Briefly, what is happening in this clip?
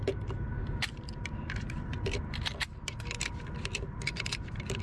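Quick, irregular metallic clicks and rattles of pistol cartridges and gear being handled on a bench, over a steady low rumble.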